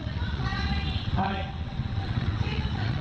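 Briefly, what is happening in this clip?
Trials motorcycle engines running at low revs with occasional throttle blips, under voices.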